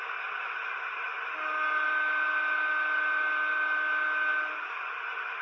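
A Dapol Class 68 model locomotive's DCC sound decoder sounding the diesel horn through its small onboard speaker: one steady horn note starting about one and a half seconds in and lasting about three seconds, over a steady hiss.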